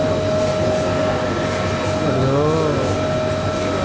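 Loud, steady exhibition-hall din: a constant hiss with a steady whine, and a voice briefly heard about two and a half seconds in.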